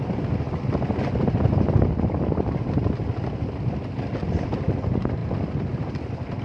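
A motorcycle riding over a rough dirt road, with wind buffeting the microphone: a steady, noisy rumble throughout.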